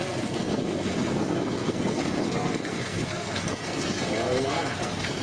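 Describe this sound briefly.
A lifted pickup truck's engine pulling hard through a mud bog pit, its pitch rising and falling over and over as the driver works the throttle.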